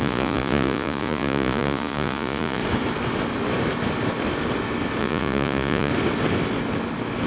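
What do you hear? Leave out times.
Steady wind rush on the microphone with the even running drone of a Honda Dio scooter's engine and road noise at a constant cruising speed.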